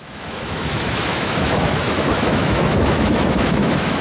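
A herd of cattle moving at a trot through a wooden chute, many hooves thudding on wet ground in a jumbled, rumbling patter. It fades in over the first second.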